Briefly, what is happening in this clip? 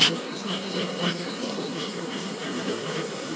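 Honeybees humming steadily around an open hive.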